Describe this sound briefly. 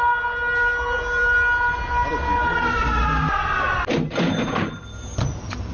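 Sound-design intro.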